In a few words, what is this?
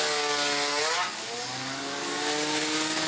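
machine motor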